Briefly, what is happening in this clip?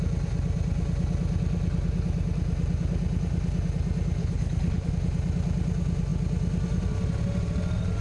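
Yamaha V Star 1300's V-twin engine running at low road speed as the motorcycle rolls along, a steady low rumble throughout.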